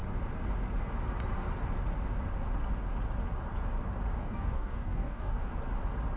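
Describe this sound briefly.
Car driving along a city street, heard from inside the cabin: a steady low rumble of engine and tyres on the road.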